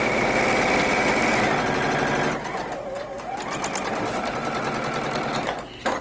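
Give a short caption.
Juki sewing machine stitching a seam through quilt fabric.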